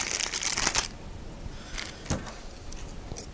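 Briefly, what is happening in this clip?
Small plastic tool bag crinkling as it is handled and opened and hex wrenches are taken out.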